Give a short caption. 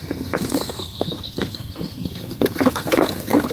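Small caught songbirds fluttering and hopping inside wooden keeping boxes lined with sawdust.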